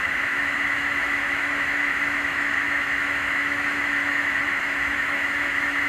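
Countertop blender running steadily at a constant speed, blending a purple liquid: an even motor hum under a whirring hiss, with no change in pitch.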